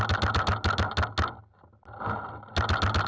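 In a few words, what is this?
paintball gun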